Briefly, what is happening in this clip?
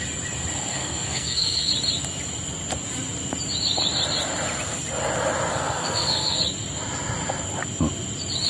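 Insects calling: a steady high-pitched whine.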